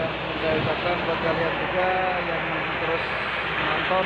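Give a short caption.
A wooden fishing boat's inboard engine running steadily under way, with the rush of wind and water at the hull. Faint voices are heard in the background.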